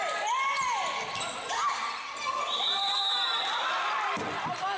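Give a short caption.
Handball game on an indoor sports-hall court: the ball bouncing on the floor repeatedly, shoes squeaking in short chirps, and players calling out, all echoing in the large hall.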